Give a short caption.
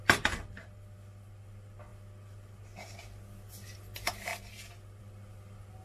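Metal fork clinking against a dish while serving out fruit filling.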